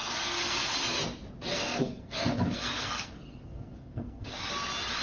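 Power drill with a 7/16-inch twist bit boring a hole through a moulded plastic panel. It runs in several bursts with short pauses, and the motor whine rises in pitch as it spins back up.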